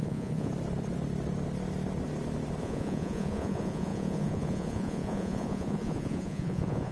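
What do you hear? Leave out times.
Motorcycle engine running while riding.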